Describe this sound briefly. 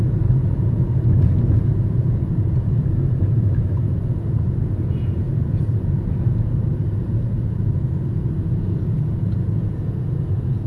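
Steady low rumble of a vehicle's engine and road noise heard from inside the cabin while driving through town traffic.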